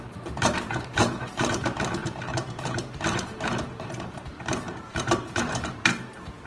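A wooden spoon stirring thick mango pulp in a steel pot, knocking and scraping against the pot's sides and base in an irregular run of clicks, several a second, over a low steady hum.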